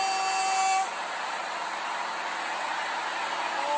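A vehicle horn sounds one steady note for about a second and cuts off, followed by the steady noise of city street traffic.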